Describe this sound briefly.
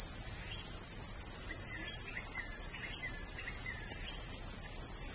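Insect chorus.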